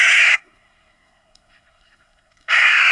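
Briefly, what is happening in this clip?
Clark's nutcracker giving harsh, drawn-out calls, about fifteen of them at irregular intervals, some coming two or three in quick succession.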